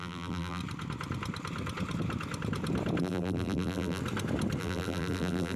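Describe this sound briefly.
Kubota RD85 single-cylinder diesel engine of a two-wheel hand tractor running steadily under load in a flooded rice paddy.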